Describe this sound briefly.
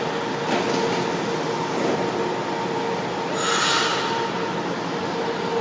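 São Paulo Metro Line 1 electric train at a station platform, its equipment giving a steady hum over underground station noise.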